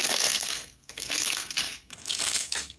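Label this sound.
slime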